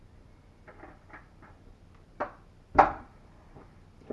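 A few light knocks and clatters of kitchen items being handled at the stove, the loudest about three seconds in.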